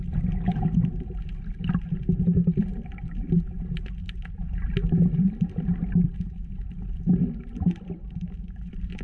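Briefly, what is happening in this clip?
Underwater ambience picked up by a submerged camera: a steady low rumble with scattered clicks and crackles.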